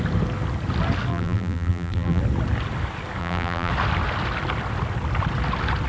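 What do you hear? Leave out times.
Wind buffeting the camcorder microphone in a steady low rumble.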